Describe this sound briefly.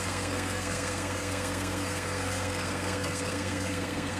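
Tractor engines running steadily under load during a mud recovery, with a deep, constant hum.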